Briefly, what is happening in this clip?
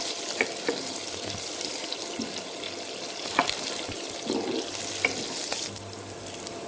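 Hot oil sizzling in a nonstick pan while cumin seeds are stirred with a wooden spatula, with light scraping knocks.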